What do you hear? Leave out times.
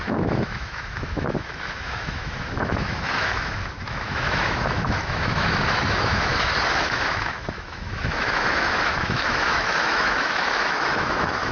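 Skis hissing and scraping over groomed snow on a downhill run, with wind buffeting the goggle camera's microphone.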